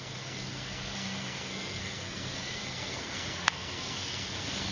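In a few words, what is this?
ambient noise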